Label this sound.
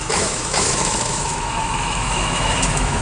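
sewing machine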